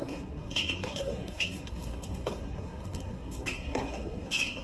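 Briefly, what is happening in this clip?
Tennis balls struck by rackets and bouncing on a hard court during serve practice: a string of sharp pops at irregular spacing, with short shoe squeaks on the court surface.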